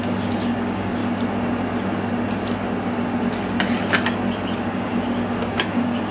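A steady low hum of room noise with a few sharp clicks of a meal being eaten: a fork tapping the aluminium foil takeout pans and a plastic water bottle being handled, most of them around four seconds in.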